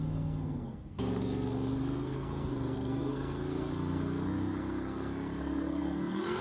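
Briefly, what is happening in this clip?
A heavily modified Chevrolet Camaro race car's engine running loud under acceleration.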